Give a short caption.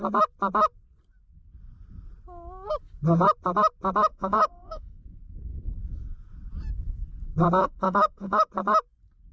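Canada goose call blown by a hunter in quick runs of four or five loud honks, four runs in all, with a few short sliding moan notes between them, over a low wind rumble.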